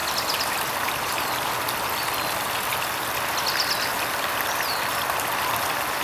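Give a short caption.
Steady rushing background noise with faint high-pitched chirps from small birds scattered through it.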